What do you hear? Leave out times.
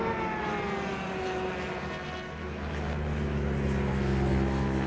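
Racing motorcycle engines running at high revs, their pitch rising and falling with gear changes and throttle as more than one bike passes on the circuit.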